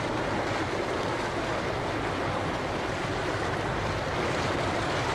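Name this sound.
water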